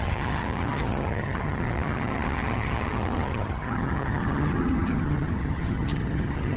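BMW 3 Series coupé with an aftermarket quad-tip exhaust running, then revved about halfway through and held at a steady engine note as the car moves off, over background street traffic.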